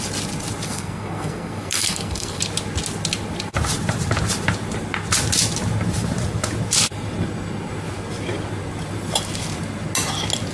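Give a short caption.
Metal spoon scraping and clinking against a ceramic bowl while scooping floured diced rhubarb, in irregular clinks and scrapes.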